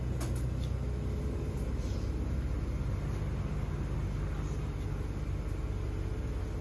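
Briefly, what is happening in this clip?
A MAZ-203 city bus heard from inside the passenger cabin while under way.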